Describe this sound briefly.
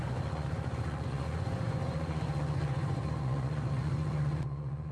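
Railway locomotive running with a steady low drone.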